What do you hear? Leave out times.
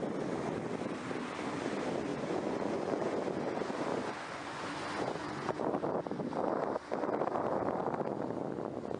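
Wind buffeting the microphone over the steady rush of sea water along the bow of a fishing vessel under way, with a faint hum that comes and goes.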